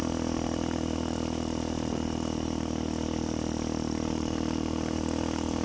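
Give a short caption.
Small motorcycle engine running steadily at cruising speed, heard from the seat of the bike.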